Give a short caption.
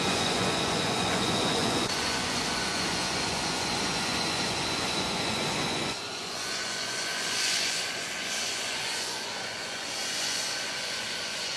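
F-35B Lightning II jet running on the ground: a steady high turbine whine of several tones over a loud rushing noise.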